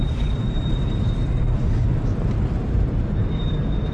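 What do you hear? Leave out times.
Steady low rumble of city traffic.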